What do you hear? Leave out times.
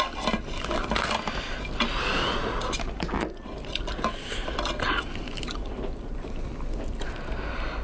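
Cooked lobster shell being cracked and pulled apart by hand: a run of sharp snaps and crackles, with shell and meat tearing apart, mixed with some chewing.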